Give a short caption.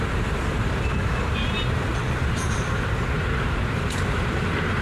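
Steady low outdoor rumble.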